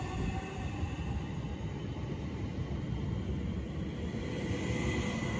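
Southeastern electric multiple unit passing through the station at speed: a steady rumble of wheels on the rails with faint whining tones that slowly shift in pitch.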